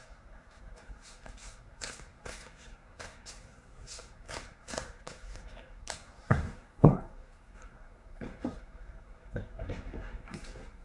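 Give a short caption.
A deck of cards being handled by hand: a scattered run of faint clicks and flicks as cards are fanned, pulled and slid out.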